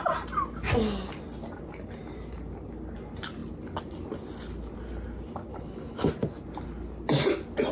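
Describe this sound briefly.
A few short coughs.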